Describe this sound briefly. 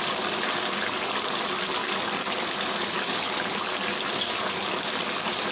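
Chicken curry simmering in a kadai: a steady bubbling hiss, with a few small pops.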